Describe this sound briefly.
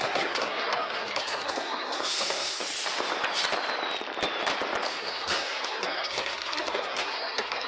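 Fireworks going off continuously: a dense, unbroken crackle of firecracker bangs and pops.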